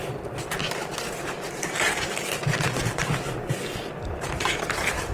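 Purple cardstock being folded along its score lines and pressed flat by hand: faint scattered rustles and crisp little paper snaps.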